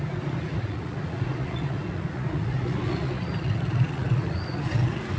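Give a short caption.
Steady low rumble of road traffic, with a few faint short high chirps over it.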